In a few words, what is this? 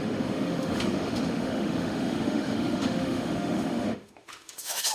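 steel quench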